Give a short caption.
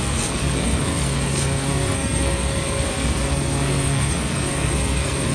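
Steady droning background hum that runs unchanged.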